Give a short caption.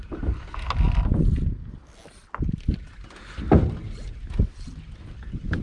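Water lapping and knocking against the hull of a small boat, with scattered clicks and knocks.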